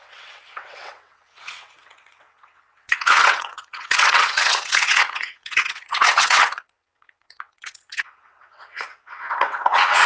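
Tissue paper wrapping crinkling and rustling in several bursts as it is handled, then a longer stretch of paper and cardboard packaging rustling near the end.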